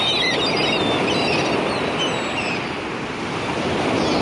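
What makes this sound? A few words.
ocean waves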